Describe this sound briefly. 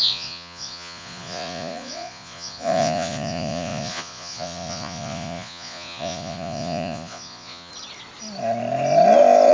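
Airedale Terriers growling in play while tugging at a toy.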